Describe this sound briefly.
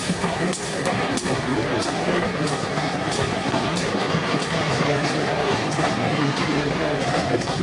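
Steam locomotive working a train past, its exhaust beats coming in a steady rhythm that grows louder and quicker as it nears, with the wheels clicking over the rails.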